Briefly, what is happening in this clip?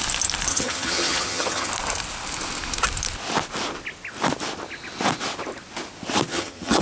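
Pancake batter sizzling in an oiled frying pan over a campfire.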